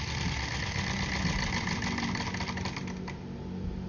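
Homemade miniature vertical-twin four-stroke engine, fuelled on white gas, running with a fast rattle. About three seconds in it cuts out and coasts down, leaving only a low hum.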